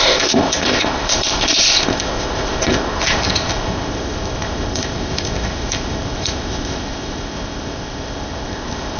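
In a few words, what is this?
hand tools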